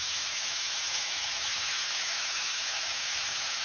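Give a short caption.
Chopped tomatoes sizzling as they drop into hot mustard oil in a kadai, a loud, steady sizzle that starts suddenly as the first pieces hit the pan.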